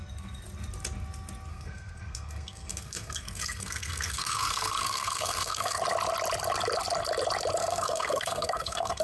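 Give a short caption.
Kitchen handling sounds with water.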